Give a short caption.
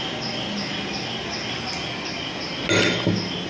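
Eating by hand: fingers mixing rice and mutton curry on a plate, with occasional sharp clinks against the dishes.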